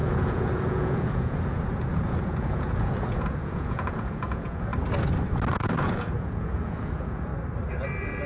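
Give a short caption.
Steady road and engine rumble heard from inside a moving vehicle.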